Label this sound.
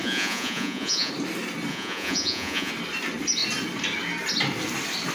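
bird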